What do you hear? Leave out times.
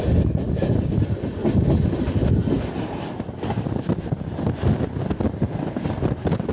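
Moving passenger train heard from an open coach doorway: steady running rumble with the wheels clattering over rail joints and points.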